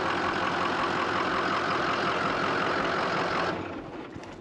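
Diesel engine of a full-size Jeep J10 crew-cab conversion idling steadily, then shut off about three and a half seconds in, its sound dying away.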